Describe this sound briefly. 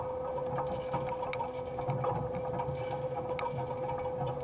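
Electric drive motor of a converted Allis-Chalmers Model G tractor running with a steady whine while cultivating with a basket weeder, over a low rumble and scattered clicks and rattles.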